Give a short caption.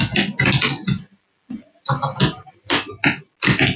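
Typing on a computer keyboard: bursts of rapid keystrokes with short pauses between, the keys erasing a typed command.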